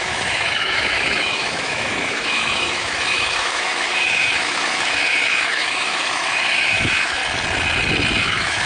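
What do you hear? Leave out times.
Parkside PGSA 4 A1 4-volt cordless grass shear running with its grass-cutting blade, trimming through grass: a steady high-pitched motor whine with the rattle of the reciprocating blade.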